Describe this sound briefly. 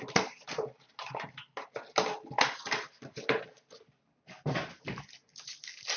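Plastic wrapping and foil packs of 2015-16 Upper Deck hockey cards crinkling and tearing as the boxes are unwrapped and opened. It is a continuous run of irregular crackles.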